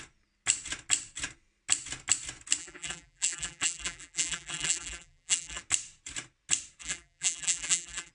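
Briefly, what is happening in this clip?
Adler Junior E manual portable typewriter being typed on.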